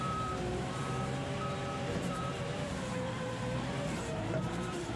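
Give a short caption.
Caterpillar Navigator 5500 piggyback forklift's engine working under load through mud.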